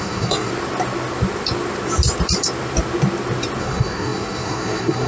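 Scattered computer keyboard and mouse clicks, with a quick cluster of louder clicks about two seconds in, over a faint steady hum.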